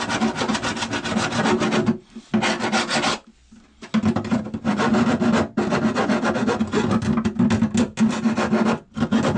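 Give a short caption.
Abrasive scraping and rubbing on the car's sheet-metal fender, as in sanding or filing it during rust repair.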